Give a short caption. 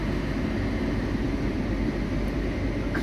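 Loaded open coal wagons of a long freight train rolling past on the rails, a steady noise of wheels on track.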